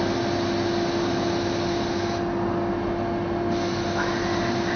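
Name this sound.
CNC router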